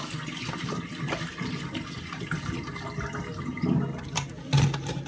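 Hot water being emptied from two plastic bottles into a kitchen sink, running and splashing steadily, with a few knocks near the end as the bottles are handled and set down.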